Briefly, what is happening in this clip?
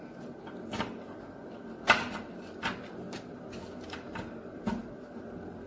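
Scattered small clicks and plastic taps, about six in all.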